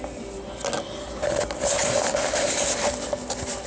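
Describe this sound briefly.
Paper rustling and crinkling as a padded paper cushion mailer is handled, with several sharp crackles.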